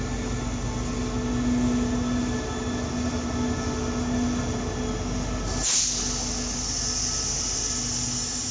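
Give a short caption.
Diesel locomotive hauling a container freight train past, its engine running with a steady hum.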